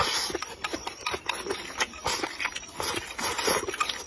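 Close-up eating sounds: chopsticks clicking and scraping against a bowl as rice and noodles are shoveled into the mouth, with chewing. The clicks and smacks come quickly and irregularly throughout.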